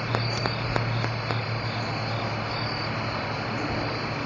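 Crickets chirring steadily, with a few light clicks in the first second and a half and a low hum that fades out about two seconds in.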